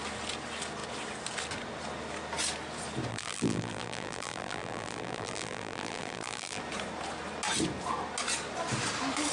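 A mass of candy dough being folded and pressed by gloved hands on a stainless steel table, with several sharp knocks and clatters on the steel from about three and a half seconds in.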